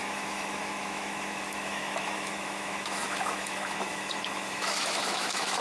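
Small 12-volt air compressor of a Lippert Floë 636 Induratec drain-down unit running with a steady hum, forcing air through the RV's water lines to push the water out of the outside shower line. A louder hiss and rattle builds up about four and a half seconds in.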